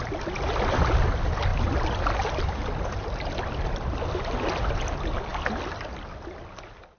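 Running, splashing water: a steady hiss full of small irregular crackles that fades out near the end.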